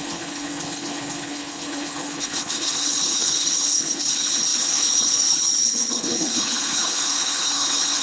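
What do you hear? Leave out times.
Chinese mini lathe running with a steady motor whine while a diamond-shaped carbide insert plunges V-grooves into a stainless steel bar.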